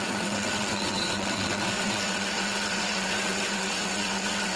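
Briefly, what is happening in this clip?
Bosch bench drill press running while its bit drills into a metal plate.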